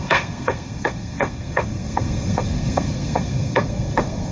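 Chef's knife slicing tomatoes on a wooden cutting board, the blade knocking on the board in an even rhythm of about three cuts a second.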